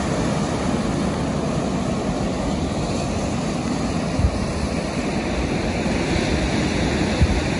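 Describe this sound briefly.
Sea surf washing over a boulder shore, with wind blowing on the microphone.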